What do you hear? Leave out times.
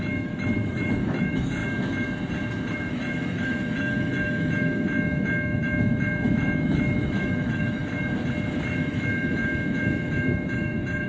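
Double-stacked container wagons of a long freight train rolling past at close range, a continuous low rumble of wheels on rail. Steady high ringing tones sit over it.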